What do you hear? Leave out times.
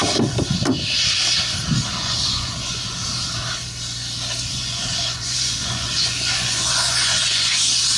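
A steady low machine hum under a loud hiss that swells and fades.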